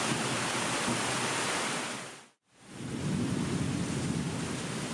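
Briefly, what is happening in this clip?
Heavy thunderstorm rain pouring steadily.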